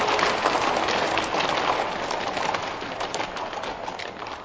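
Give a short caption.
Audience applause, played slowed down, fading steadily away.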